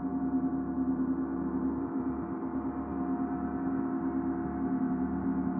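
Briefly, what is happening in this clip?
Paiste gong played with soft mallets in light, continuous strokes, giving a sustained wash of overlapping tones.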